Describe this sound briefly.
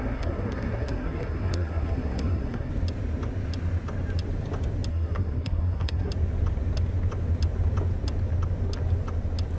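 A motor vehicle running with a steady low rumble.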